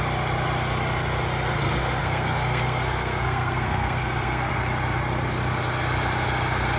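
A steady low mechanical hum, like a motor running, with a few faint clicks about one and a half seconds in.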